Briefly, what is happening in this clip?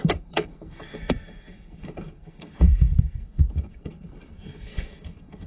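Hands routing a thick power cable behind a car boot's carpet lining: rustling and scraping against the trim.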